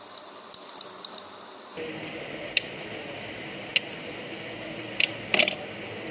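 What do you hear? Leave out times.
Sharp plastic clicks and snaps from a Samsung E1200Y keypad phone's housing as it is handled and prised apart. A few scattered clicks come first.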